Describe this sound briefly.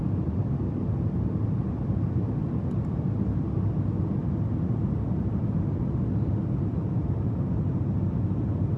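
Airliner cabin noise in flight, heard from a window seat: a steady, low rush of the jet engines and airflow.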